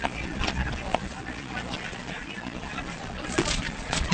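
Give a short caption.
Wind rumbling on the microphone, with light clicks and scrapes of a knife against a plastic plate as small whole fish are scored. Voices in the background.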